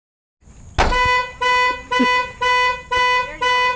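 Dodge Durango SUV's horn honking in a regular series of six short, even blasts, about two a second, right after a sharp click.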